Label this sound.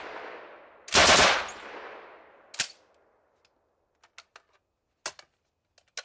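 machine gun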